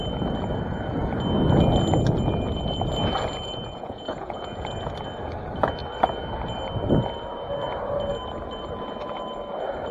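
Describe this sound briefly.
Hardtail cross-country mountain bike on skinny tyres rolling down a dirt trail.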